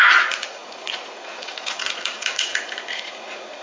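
A hen's egg being cracked by hand: one sharp knock of the shell against a hard edge right at the start, then faint, scattered little cracks and crackles as the shell is pried apart.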